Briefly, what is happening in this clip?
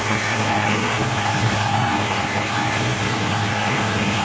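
Speedboat running at speed: a steady engine drone under a rushing wash of wind and water, with a faint steady whine on top.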